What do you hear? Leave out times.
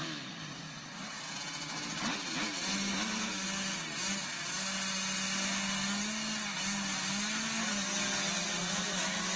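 Several motocross dirt bikes idling together at a start line.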